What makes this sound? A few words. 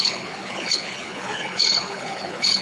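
bird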